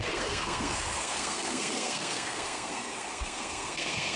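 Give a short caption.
Small sea waves washing in and out through a rocky channel, water rushing and swirling over the stones.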